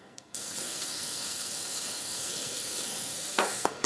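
Aerosol can of PAM nonstick cooking spray hissing in one continuous spray onto a baking sheet, about three seconds long, starting and stopping abruptly.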